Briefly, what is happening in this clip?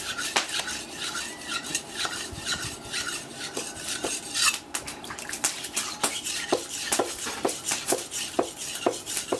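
Steel knife blade, forged from leaf-spring steel, being sharpened by hand on a wet sharpening stone.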